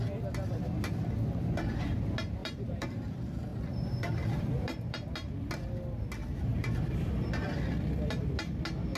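Metal spatula clinking and scraping against a griddle in quick, irregular strikes while kababs fry and sizzle.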